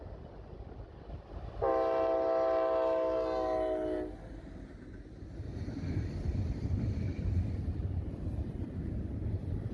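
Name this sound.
freight train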